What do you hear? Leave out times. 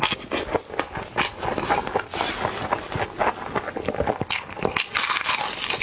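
Close-miked eating sounds: wet chewing and lip-smacking clicks on a mouthful of Korean bibimbap (mixed rice and vegetables), steady and continuous.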